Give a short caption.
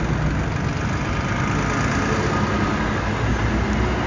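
A convoy of heavy diesel trucks, Kenworth cab-over prime movers and a Volvo, driving past one after another with engines pulling and tyres rolling on the road.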